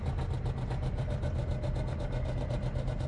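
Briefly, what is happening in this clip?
Hangkai 12 hp outboard motor running steadily at low throttle, pushing the small boat slowly along.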